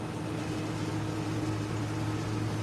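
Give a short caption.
Asphalt cold milling machine working: a steady, loud diesel engine hum mixed with the grinding rumble of the cutting drum chewing up pavement.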